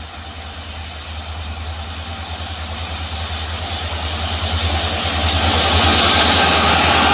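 EMD WDG-4 diesel locomotives, two-stroke 16-cylinder engines, hauling an approaching freight train: a deep, rapidly pulsing engine rumble growing steadily louder, with wheel and rail noise rising over it as the locomotives draw level near the end.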